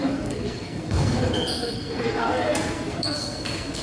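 Badminton players' court shoes squeaking on the indoor court floor, short high squeals twice, with a heavy thud about a second in and a sharp click a little after three seconds. Voices chatter faintly underneath.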